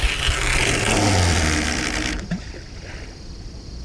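Fishing line hissing off a spinning reel's spool as a baited carp rig is cast out, stopping sharply after about two and a half seconds. Crickets chirp steadily behind it.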